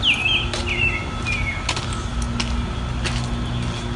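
A few short bird chirps that slide in pitch during the first couple of seconds, over a faint steady low hum and a few light clicks.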